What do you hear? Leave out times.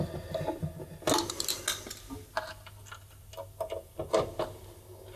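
Washing machine heating element being refitted into its housing under the tub.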